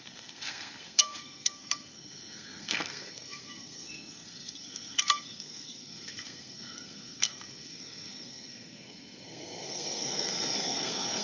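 A few light clicks and clinks as dehydrated bacon strips are laid into a small camp frying pan. About nine and a half seconds in, a steady hiss starts from the pan on the canister gas stove.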